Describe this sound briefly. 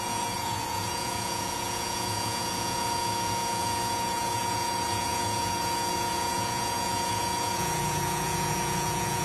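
Electric motorcycle rear hub motor spinning the lifted rear wheel with no load.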